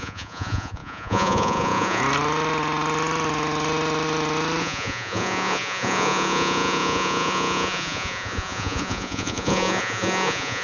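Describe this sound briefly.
Echo 26cc two-stroke brush cutter engine being pull-started.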